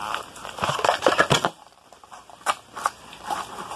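Plastic blister packaging and card crinkling and tearing as a Hot Wheels car's package is opened, a run of small crackles and clicks that stops after under two seconds, leaving only a few faint clicks.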